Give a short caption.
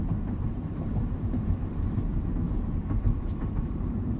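Steady low rumble of a car driving along a rain-wet street, heard from inside the cabin.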